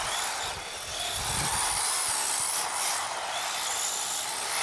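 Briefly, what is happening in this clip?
A 1/10-scale RC car built on an HSP buggy chassis driving back and forth.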